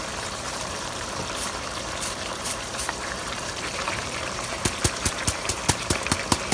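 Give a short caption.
A braise of beef tendon and white radish simmering steadily in the pan.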